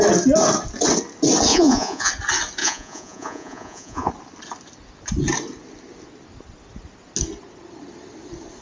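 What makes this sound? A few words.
firework fountain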